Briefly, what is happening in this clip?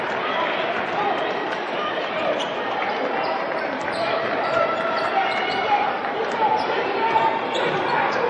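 Basketball game sounds: a ball bouncing on a hardwood court under a steady murmur of crowd voices.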